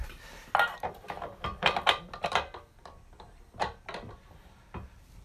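Metal clinks and knocks of a vintage Atomic espresso machine's aluminium filter holder, packed with finely tamped coffee, being fitted into the group head and twisted to lock. The knocks are scattered and short, with a quick cluster about one and a half to two and a half seconds in.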